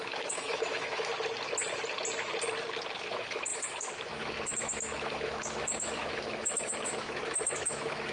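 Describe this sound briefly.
Northern cardinal chip calls.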